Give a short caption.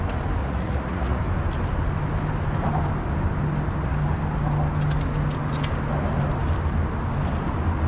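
Steady low wind rumble on a moving camera's microphone during a ride.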